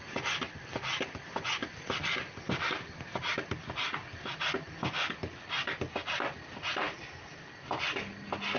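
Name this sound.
tapping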